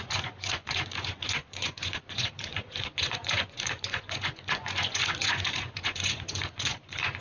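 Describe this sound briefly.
Plastic blister sheets of candy-coated chocolate beans being handled by fingers: rapid light plastic clicking and crinkling.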